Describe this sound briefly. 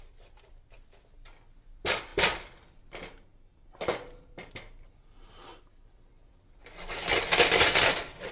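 Cooking noises at a frying pan: a plastic spatula stirring frozen leek slices into softening diced onions, with scattered knocks and clinks against the pan and a small metal bowl.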